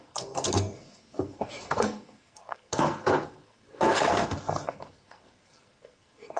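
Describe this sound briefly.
Knocks, clicks and rubbing as a circuit board and hand tools are handled on a workbench.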